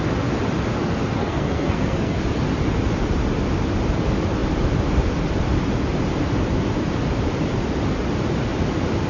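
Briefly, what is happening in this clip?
Whitewater rapids of a Himalayan river rushing steadily, an even sound like white noise.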